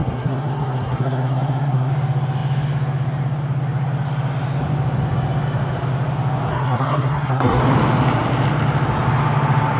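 Street traffic noise: a steady low engine hum under a haze of road noise. About seven and a half seconds in, a broader rush of noise comes in and it gets louder.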